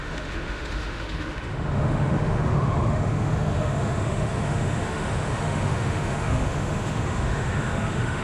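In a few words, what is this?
oil pouring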